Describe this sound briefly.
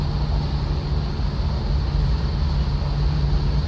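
Steady engine and road noise inside a moving car's cabin at cruising speed, a constant low drone under an even rush of sound.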